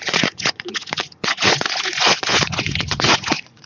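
Foil wrapper of a trading-card pack being torn open and crinkled by hand. It is a dense run of crinkling that stops about three and a half seconds in.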